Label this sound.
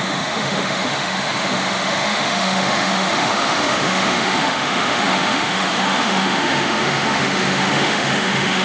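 tractor engine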